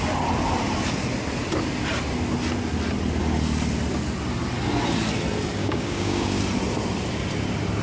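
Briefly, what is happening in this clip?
Steady rumble of passing road traffic, with several sharp knocks of a cleaver chopping the husk off a young green coconut on a wooden block.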